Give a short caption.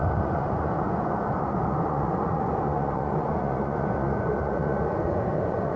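Distant Boeing 737-200's Pratt & Whitney JT8D turbofan engines running at taxi power: a steady rumble with a thin, steady high whine.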